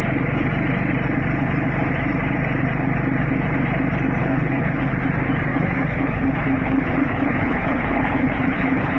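Steady drone of a passenger ferry's engines, heard from the open deck as the ship pulls away from the pier. The tone shifts slightly about halfway through.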